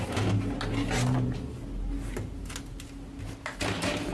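Glossy magazine pages rustling as the magazine is handled, flipped open and laid flat, with a few light clicks and taps, over a steady low hum.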